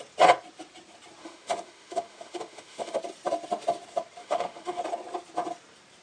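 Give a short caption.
Paintbrush scrubbing paint onto a small wooden model boat hull.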